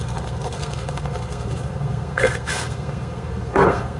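Salt shaken from a small plastic shaker over raw chicken in a slow cooker, with a faint patter of grains and a brief louder hiss about two and a half seconds in. A single sharp knock near the end is the loudest sound.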